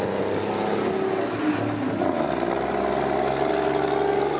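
Heavy lorry's diesel engine running hard under load as it drags a weight-transfer pulling sled, its note shifting about halfway through and then holding steady.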